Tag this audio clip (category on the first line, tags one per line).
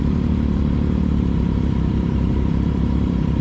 Sound effects > Other mechanisms, engines, machines
Ducati
Motorcycle
Supersport